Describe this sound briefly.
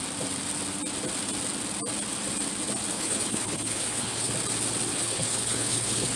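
Inside a truck cab driving in heavy rain: a steady hiss of rain on the roof and windshield over the engine and road noise.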